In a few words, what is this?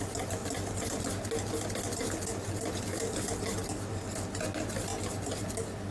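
whisk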